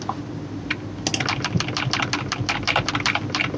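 Computer keyboard typing: a quick run of light keystroke clicks starting about one and a half seconds in, after a lone click.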